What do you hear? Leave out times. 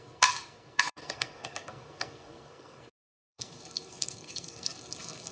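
A metal spoon tossing salad in a glass bowl: about eight short scraping clinks. After a short break, shami kababs shallow-frying in oil on a flat pan, a steady crackling sizzle that grows a little louder.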